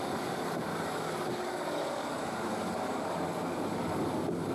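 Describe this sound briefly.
Class 153 and Class 156 diesel multiple units with Cummins underfloor diesel engines pulling away from a station stop.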